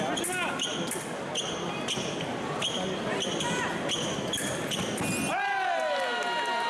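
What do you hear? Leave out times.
Foil fencers' shoes squeaking and stamping on the piste during footwork and a lunge, over arena crowd noise.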